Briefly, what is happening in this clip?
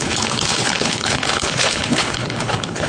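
Plastic Ziploc bag crinkling as its zipper seal is pressed shut.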